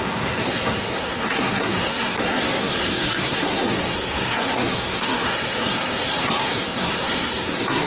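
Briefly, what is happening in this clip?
Wooden spatula stirring and scraping a thick taro-flower curry in a frying pan over a steady sizzle.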